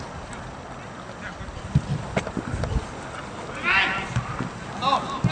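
Shouted calls from players on a football pitch, high-pitched and short, about three and a half seconds in and again near the end, over open-air background with a few faint knocks earlier on.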